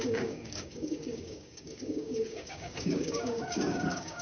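Domestic high-flyer pigeons cooing in their loft, low coos repeating and overlapping.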